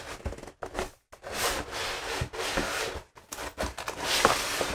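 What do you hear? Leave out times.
Cardboard toy packaging being handled and opened: a run of taps, knocks and thumps of cardboard against a wooden table.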